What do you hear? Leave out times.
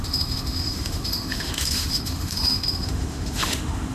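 Water splashing with scattered knocks and clicks over a steady low rumble, from a large catfish fighting on the line at the bank.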